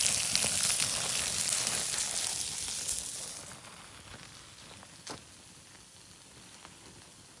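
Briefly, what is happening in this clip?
Slices of pork sizzling on a stone slab heated over a wood fire.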